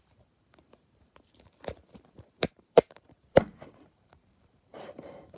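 Plastic felt-tip markers being set down on a wooden desk: about four sharp clicks and knocks over a couple of seconds, followed by a brief rustle near the end.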